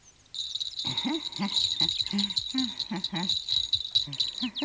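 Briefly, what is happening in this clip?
Soundtrack forest ambience.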